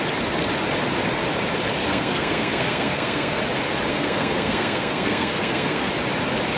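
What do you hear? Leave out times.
Steady rushing of fast-flowing stream water.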